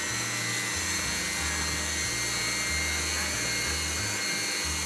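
Electric hand mixer running at a steady speed, its beaters churning flour, oil and liquid for bun dough in a plastic bowl: a steady whirr with a high whine.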